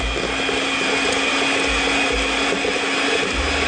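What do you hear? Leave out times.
Electric hand mixer running steadily at low speed, a constant motor whine, its beaters creaming margarine and powdered sugar in a stainless steel bowl.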